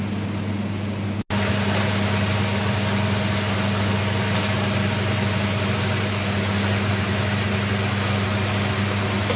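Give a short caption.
Enoki mushrooms and vegetable skewers sizzling on a grill grate over glowing heat, with a hiss under a steady machine hum.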